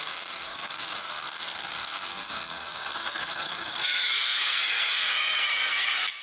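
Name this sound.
welder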